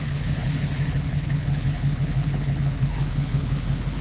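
Car engine running at idle: a steady, low, fast-pulsing engine note that holds level throughout.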